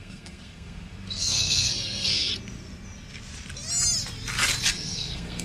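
A young kitten meowing, high-pitched cries: one long meow starting about a second in, then three shorter ones in the second half.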